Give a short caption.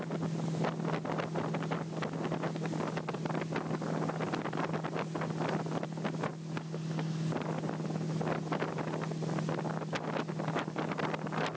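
Tow boat's engine running at a steady speed, its hum holding one pitch, with wind buffeting the microphone and the rushing splash of the boat's wake.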